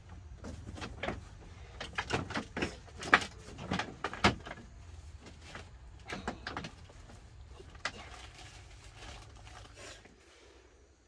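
Irregular knocks and clicks, several in quick succession at the busiest, thinning out near the end.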